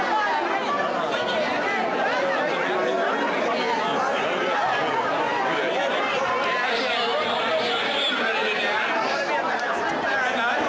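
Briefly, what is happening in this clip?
Crowd chatter: many people talking at once, a steady din of overlapping voices with no single voice standing out.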